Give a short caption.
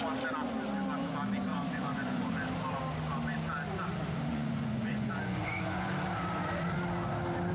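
Several folk-race cars, mostly old VW Beetles, racing together. Their engines rev up and drop off again and again through the corners, several engines overlapping.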